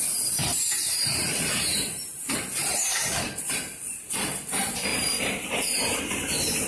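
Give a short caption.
PVC bag zipper-welding press running with PVC film being handled.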